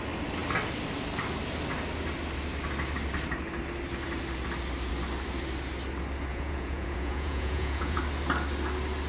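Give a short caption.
Loaded dump truck working down a steep dirt track, its diesel engine running with a steady, slightly wavering drone under a loud hiss that cuts out briefly several times. A few faint knocks come through.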